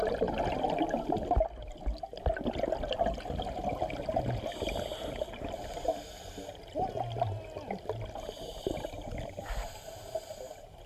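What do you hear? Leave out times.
Scuba diving heard underwater: the gurgling, bubbling rush of divers' exhaled bubbles and regulator breathing, with a few brief hissy bursts spread through it.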